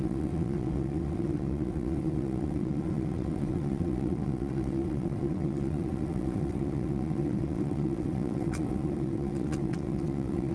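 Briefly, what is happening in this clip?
Steady cabin noise inside a Boeing 767-300ER on approach with flaps extended: a constant low drone of engines and airflow, with an even hum running through it.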